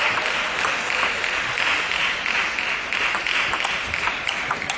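Audience applauding, many hands clapping at once; the clapping thins out near the end.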